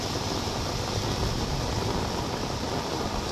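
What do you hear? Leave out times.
Heavy rain falling on a wet road and pavement: a steady, even hiss.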